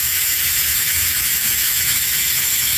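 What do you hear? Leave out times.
Bicycle rear freehub ratcheting as the wheel spins freely, the pawls clicking in a fast buzz that slowly drops in pitch as the wheel slows.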